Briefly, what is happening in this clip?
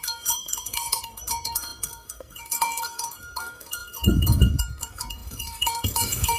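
Dwarf goats stripping and chewing leaves and twigs from holm oak branches: a dense, irregular run of crisp crackles and snaps from the leafy branches.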